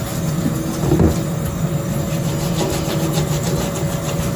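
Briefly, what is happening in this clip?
Kitchen tap running into a stainless steel sink while a fabric dish-drying mat is scrubbed with a small brush under the stream.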